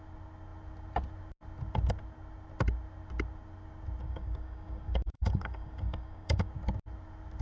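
Computer keyboard keys tapped in short irregular runs, several quick clicks at a time with pauses between, as words are typed.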